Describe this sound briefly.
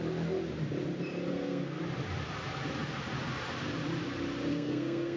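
A motor engine running.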